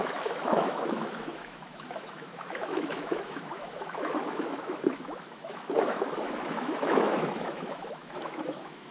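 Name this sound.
wading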